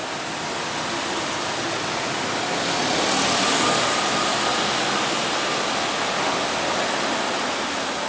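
Loud, steady rushing outdoor noise of a town street, swelling a little about three seconds in.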